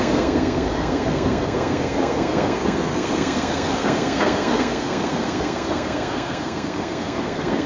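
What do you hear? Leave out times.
A Bombardier R62A subway train pulls out of an underground station and accelerates away. Its wheels clatter over rail joints with a few sharp knocks.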